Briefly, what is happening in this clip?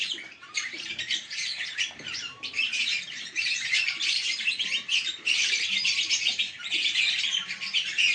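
Many caged lovebirds chattering: a dense, continuous stream of high-pitched chirps and squeaks.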